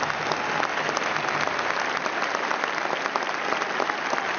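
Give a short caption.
A large stadium crowd applauding, a dense, steady clapping of many hands.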